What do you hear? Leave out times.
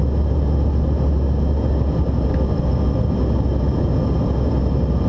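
Cabin noise of a Bombardier CRJ-900 regional jet in flight: a steady deep rumble of airflow and its rear-mounted turbofan engines, with thin steady whine tones above it.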